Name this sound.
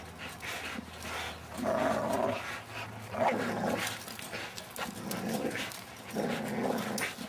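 dog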